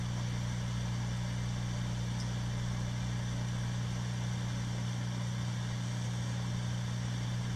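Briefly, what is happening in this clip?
Red Sea Max 130 reef aquarium's equipment running: a steady low hum with a constant hiss over it.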